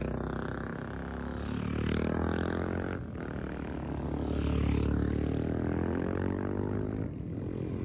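Several supermoto motorcycles passing through a tight corner one after another, their engines running hard, the pitch dropping and rising as each rider rolls off into the turn and accelerates out.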